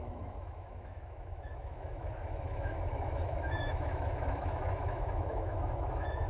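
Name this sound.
tractor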